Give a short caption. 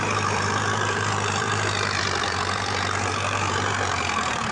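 Preet 6049 tractor's diesel engine running steadily, heard close up from the driver's seat while it pulls an 11-tine tiller through the field.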